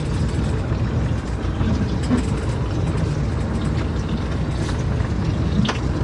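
Small fishing boat's engine idling with a steady low rumble, and a light knock near the end.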